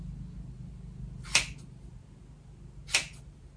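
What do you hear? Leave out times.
Scissors snipping through a lock of hair.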